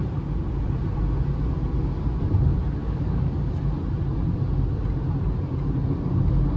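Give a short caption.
Steady in-cabin drone of a small petrol car at highway speed, tyre and wind noise mixed with the engine of a Citroën C3 1.0, a three-cylinder.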